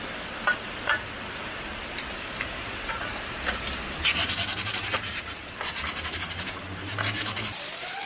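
Wood being worked by hand while shaping a bushcraft wooden spoon: two sharp clicks about half a second in, then a run of quick scratching and rubbing strokes on the wood from about halfway, stopping shortly before the end.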